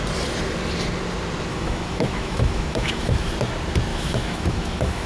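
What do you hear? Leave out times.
Hand squeegee working water out from under wet window tint film on a truck's door glass.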